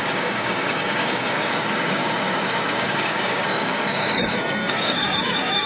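High-pitched whine from a Royer oscillator driving a ferrite-core transformer, with a fainter lower tone alongside it. Both tones glide slowly down in pitch as the oscillator's frequency drops and its output voltage climbs.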